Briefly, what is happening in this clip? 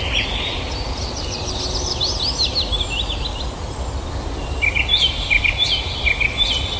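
Songbirds singing in woodland: a run of high phrases one after another, rapid trills and repeated chirps, over a low steady rumble.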